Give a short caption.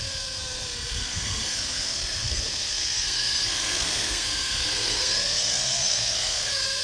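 WLtoys V666 quadcopter's motors and propellers whining as it flies in close and hovers.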